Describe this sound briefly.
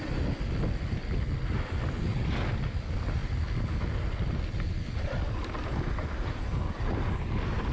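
Wind buffeting the camera microphone as a mountain bike rolls fast down a dirt trail, with tyre noise on the dirt and scattered clicks and knocks from the bike.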